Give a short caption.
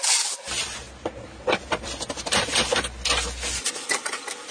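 Turning tool cutting into a wooden blank spinning on a wood lathe: a rough scraping hiss as shavings come off. It comes in several stretches, with quieter spells and scattered knocks between them while the cutting stops.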